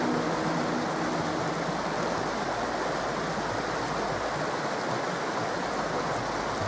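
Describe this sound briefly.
Water of a shallow, rocky stream rushing steadily over small cascades, with a continuous splashing hiss.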